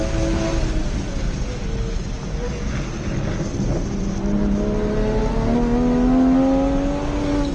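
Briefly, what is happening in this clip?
Toyota GR Supra (A90) time-attack car's engine, heard from inside the cabin at speed on track. It runs high and falls away under braking.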